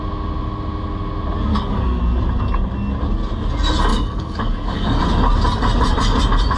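Excavator at work: its engine and hydraulics run with a steady hum. A sharp click comes about one and a half seconds in, then metallic clanking and rattling builds and gets louder toward the end.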